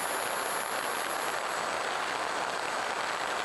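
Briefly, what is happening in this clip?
Electric FPV Raptor 1600mm model airplane in flight, heard through its onboard camera.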